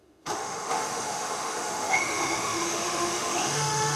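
KitchenAid Artisan stand mixer starting up about half a second in and running steadily at high speed, a motor whir with a faint whine, its flat beater whipping chocolate buttercream icing in a stainless steel bowl.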